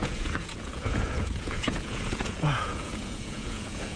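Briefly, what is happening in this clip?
Mountain bike rolling fast down a dry dirt and loose-stone trail: tyres crunching over gravel, with the bike rattling and frequent sharp knocks over bumps and roots, and wind buffeting the microphone.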